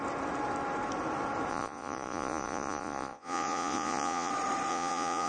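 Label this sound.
metal lathe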